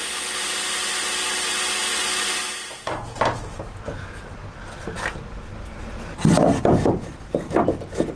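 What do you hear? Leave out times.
Benchtop table saw running, its blade set shallow to cut a row of kerf cuts across a 9mm plywood strip so it will bend.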